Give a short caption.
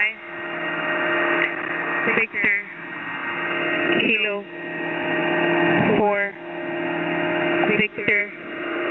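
Shortwave radio static from a single-sideband HF receiver.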